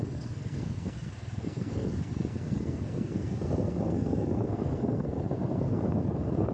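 Wind rushing and buffeting on the microphone while riding a Honda Dash 110 underbone motorcycle, with its engine running underneath. The rushing grows louder from about halfway.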